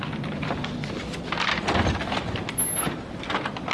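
Room noise with scattered rustles and light knocks, cut off abruptly to silence near the end.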